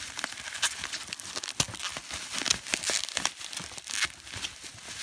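Bubble wrap around a bottle crinkling and crackling as it is handled and pulled out of a cardboard shipping box, with foam packing peanuts rustling. A dense run of irregular crackles and clicks.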